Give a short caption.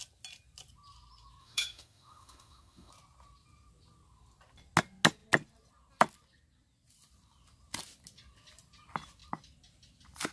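Metal spoon clinking and scraping against a stone mortar and a ceramic plate as paste is scooped out, with scattered knocks.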